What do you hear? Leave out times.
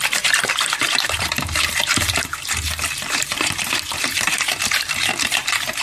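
Whisk beating a thin egg, milk and oil batter in a bowl: quick, continuous wet sloshing strokes.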